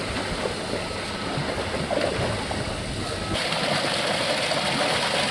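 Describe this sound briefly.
Water splashing and pouring as Asian elephants bathe and play in a shallow pool.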